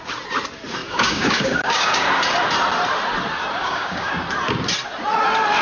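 Sitcom studio audience laughing, with a few sharp thumps and knocks from the slapstick scuffle on the set, one about a second in and another about four and a half seconds in.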